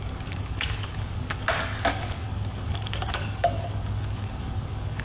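Hands pulling a motorcycle handlebar switch's wiring through its plastic harness loom: about five scattered light clicks and rustles over a steady low hum.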